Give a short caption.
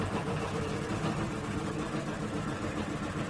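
John Deere 3720 compact tractor's diesel engine running steadily while driving a John Deere Aercore 1500 aerator, whose hollow tines punch into the turf with a rapid, even mechanical clatter as they pull cores.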